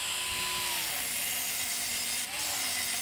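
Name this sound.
angle grinder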